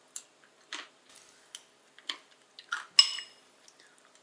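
Metal spoon clinking and scraping against a ceramic bowl: several light, scattered clinks, the loudest a ringing clink about three seconds in.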